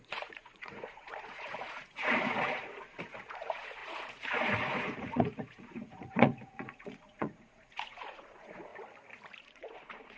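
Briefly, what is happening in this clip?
Someone working a small wooden boat with a wooden paddle: several sharp wooden knocks of paddle against hull.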